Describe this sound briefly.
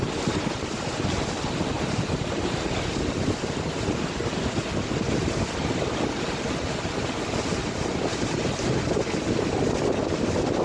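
Steady rush of lake water against a moving boat's hull, with wind buffeting the microphone as the boat cruises.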